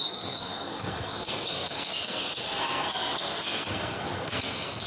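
Women's basketball game on a wooden gym floor: sneakers squeaking and the ball bouncing as players move, in a large hall. A short high tone fades out in the first half second.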